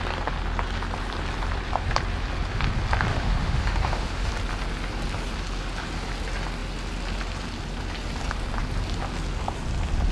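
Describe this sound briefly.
Tires of a loaded triple-axle boat trailer and its pickup truck rolling slowly over gravel: a steady crackle with scattered small pops, over a low rumble.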